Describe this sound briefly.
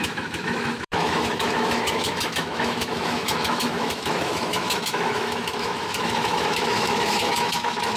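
Engine of a tube-well boring rig running steadily, with a fast, dense clatter over its hum.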